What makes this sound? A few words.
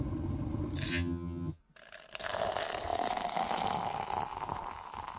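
kettle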